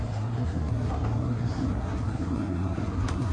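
Outboard motor on a small inflatable boat running steadily, with a steady low hum and a higher steady tone coming in about halfway through.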